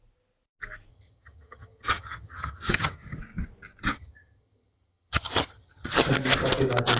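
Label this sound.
vest strap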